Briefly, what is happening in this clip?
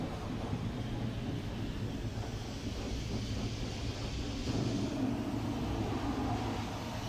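A car-wash pressure washer wand blasting a jet of water over an engine bay: a steady hiss and splatter that rises and falls as the jet moves across the parts, over a low steady hum.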